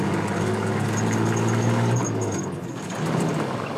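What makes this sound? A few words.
truck engine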